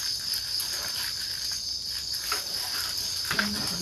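Steady, high-pitched chorus of night insects such as crickets, keeping up without a break.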